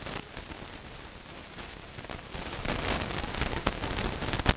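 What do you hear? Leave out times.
A few sharp cracks over a low, rumbling background noise.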